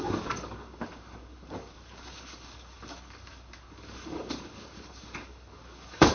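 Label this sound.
cat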